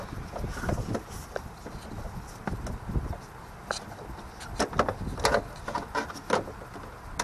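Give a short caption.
Screwdriver working the screws that hold the diverter valve in a Vaillant EcoTec Pro boiler: irregular small clicks, scrapes and taps of the tool on metal and plastic parts.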